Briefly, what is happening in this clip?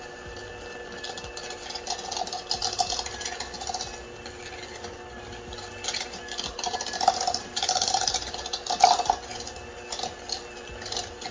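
KitchenAid electric hand mixer running with a steady motor whine.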